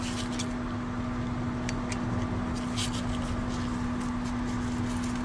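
A few light clicks and taps from hands working the rear brake rotor and hub, the sharpest one right at the start, over a steady low hum.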